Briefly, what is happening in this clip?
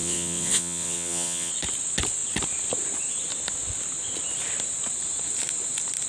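Machete blade knocking against the spiny husk of a small wild durian.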